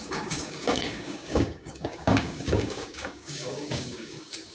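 Metal pressure cooker being opened: the lid is turned and lifted off, with several light metallic clicks and knocks.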